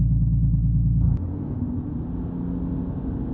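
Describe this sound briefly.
Nissan 370Z's 3.7-litre V6 idling through AAM short-tail exhaust sections, a steady low drone.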